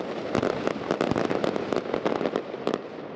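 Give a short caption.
Fireworks display: aerial shells and smaller effects bursting in a dense, unbroken run of rapid bangs, pops and crackles.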